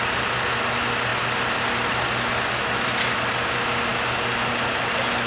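Heavy fire-engine engines running steadily at idle: a low hum with a steady tone, over a broad rushing noise.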